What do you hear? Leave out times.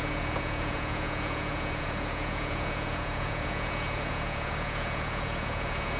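Steady hiss with a low hum and a few faint steady tones, with no distinct event.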